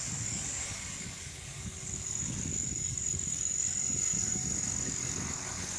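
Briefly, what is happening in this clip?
HK 450 electric RC helicopter running: a steady high-pitched motor whine over the rush of its spinning rotor blades.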